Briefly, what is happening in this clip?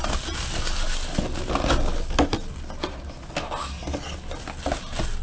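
Cardboard trading-card box and its packaging being opened and handled by hand.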